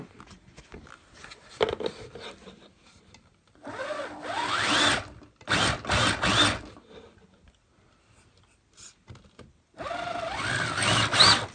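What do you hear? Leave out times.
Axial SCX10 Deadbolt radio-controlled crawler truck's electric motor and drivetrain whirring in a series of short bursts as the throttle is worked, the pitch rising and falling. Between the bursts come knocks and thuds of the truck and its tires on a wooden floor.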